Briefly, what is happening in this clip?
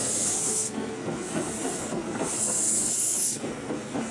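Kintetsu 12200 series 'Snack Car' electric limited-express train passing close by, wheels clattering on the rails. Its traction motors whine with a steadily rising pitch as it picks up speed, with repeated bursts of hiss.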